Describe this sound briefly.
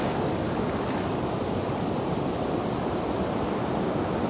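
Small sea waves breaking and washing up a sandy beach, a continuous rush of surf.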